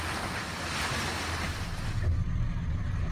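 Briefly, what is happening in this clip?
Wind buffeting the microphone and water rushing past a boat under way, over a low steady engine drone.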